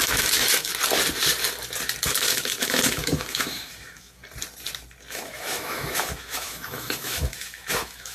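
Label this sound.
paper wrapper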